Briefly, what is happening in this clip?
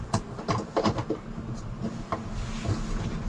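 Plastic trim ring of a solar vent fan being handled and pressed into place against a fibreglass ceiling: a scatter of light clicks and taps.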